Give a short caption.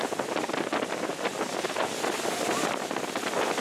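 Motorboat engine running at speed with the rush of its wake water.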